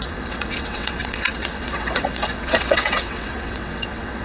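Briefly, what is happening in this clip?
Hardcover book being handled and opened: faint rustles and light clicks of the cover and pages.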